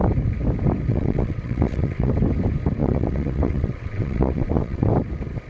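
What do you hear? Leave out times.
Wind buffeting the microphone.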